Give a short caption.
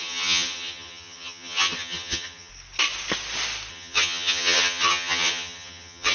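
Steel oil palm harvesting chisel (dodos) on a long ironwood pole chopping into the bases of oil palm fronds during pruning.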